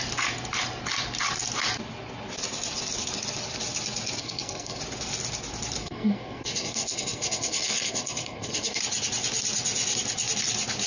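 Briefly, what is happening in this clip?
Hand spice grinders being twisted over a baking tray, giving runs of quick rasping clicks, with a spice shaker's softer sprinkling hiss in a pause between them.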